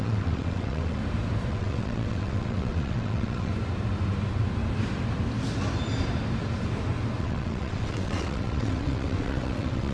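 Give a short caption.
Storm wind and heavy seas heard aboard a container ship: a steady low rumble with rushing noise.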